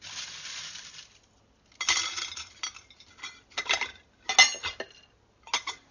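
Brittle dehydrated serrano and jalapeño peppers rustling and crackling as they are dropped in handfuls through a stainless steel funnel into a glass canning jar, with sharp clinks against the metal and glass. Several separate bursts, the loudest a clink about four and a half seconds in.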